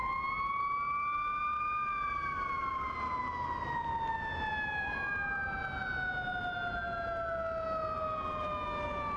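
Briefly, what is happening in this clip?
Federal Q mechanical fire-truck siren repeatedly winding up and coasting down.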